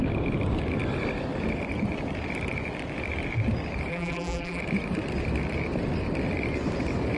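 Spinning reel being cranked to wind in line, its gears whirring in a steady pulsing rhythm of about two pulses a second.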